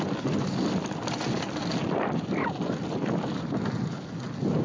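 Mountain bike riding fast over a rough dirt trail: tyres rolling over dirt and roots, the bike rattling, and wind buffeting the microphone, with a louder swell about two seconds in.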